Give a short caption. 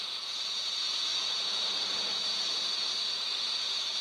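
Steady hiss, strongest high up, with a faint low hum beneath and no change in level.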